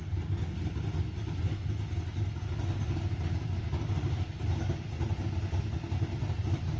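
A low-pitched engine running steadily, with a fast, even pulse in its note.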